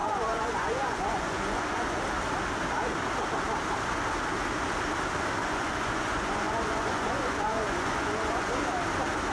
Soundscapes > Nature
Nói Chuyện Và Mưa - Rain And Talk
Rain, talk, and motorcycle sound. Record use iPhone 7 Plus smart phone. 2025.09.13 15:53
nature, rain, weather, talk